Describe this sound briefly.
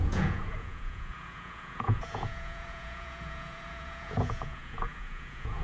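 Ibarmia CNC milling machine moving its axes after a cut, with no cutting going on.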